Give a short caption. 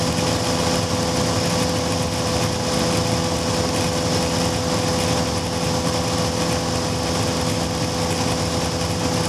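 Cessna 150's Continental O-200 four-cylinder engine and propeller running at a steady speed, a constant drone with no change in pitch.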